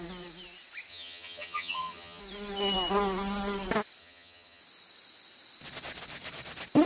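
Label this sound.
insect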